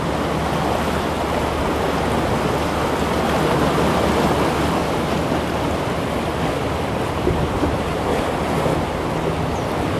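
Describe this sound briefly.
Sea surf washing against the shore.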